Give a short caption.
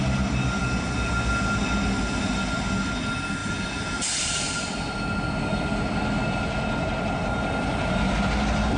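Diesel road-switcher locomotive of a freight train running with a steady low throb as it moves with its cars.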